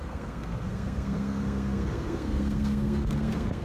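Motor vehicle engine running close by, a steady low hum that comes in about half a second in, over a low outdoor rumble.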